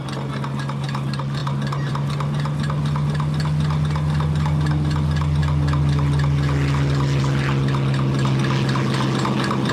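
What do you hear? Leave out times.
Rapid, even mechanical clatter over a steady low hum, slowly growing louder.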